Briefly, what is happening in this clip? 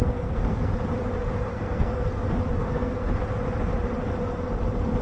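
Riding noise from a Lectric XP Lite e-bike: a steady whine from its rear hub motor over a low rumble of wind on the microphone and tyres on the pavement.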